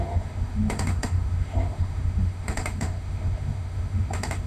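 Computer mouse buttons clicking in three quick runs of three or four clicks each, a little under two seconds apart, over a faint low hum.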